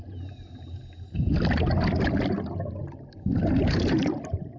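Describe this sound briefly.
Scuba regulators heard underwater.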